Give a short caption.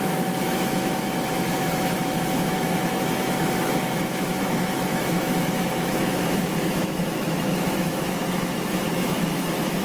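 Motorboat engine running steadily at speed while towing a rider, with the wake rushing behind the boat and a faint steady whine over the drone.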